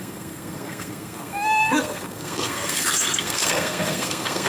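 A monkey gives one short, high, clear call about one and a half seconds in, followed by fainter high squeaks and light rustling and clicking.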